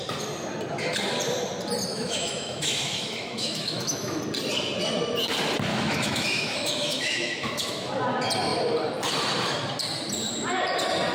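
Badminton doubles rally: racquets hitting the shuttlecock again and again in short, sharp, irregular smacks over steady crowd chatter in a reverberant hall. A bit past ten and a half seconds in, the crowd's voices rise loudly as the rally ends.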